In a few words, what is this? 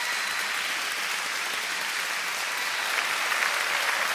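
applause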